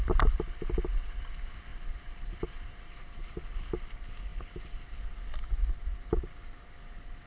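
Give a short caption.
Mountain bike riding over a wet gravel and mud track, heard from a camera on the move.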